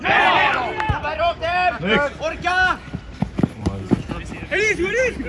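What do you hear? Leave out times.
Footballers shouting and calling to each other across the pitch, with a few sharp thuds of the ball being kicked.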